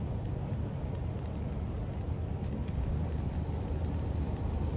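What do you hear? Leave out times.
Semi truck's diesel engine and road noise heard inside the cab while cruising at freeway speed: a low, steady hum and rumble.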